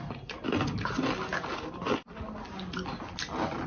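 Close-up eating sounds as melted McFlurry ice cream is taken off a wooden stick spoon: soft mouth smacks and slurps, with a few sharp clicks scattered through.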